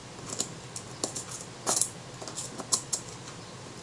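Small, sharp clicks and light scrapes of a metal probe working the levers and springs of a Synchro-Compur leaf-shutter mechanism. The clicks come irregularly, about half a dozen, and the strongest is about two seconds in.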